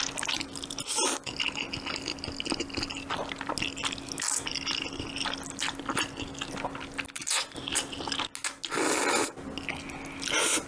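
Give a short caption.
Close-up eating of thick jjamppong noodles: wet chewing and mouth clicks, with a few longer, louder slurps as noodles are drawn in.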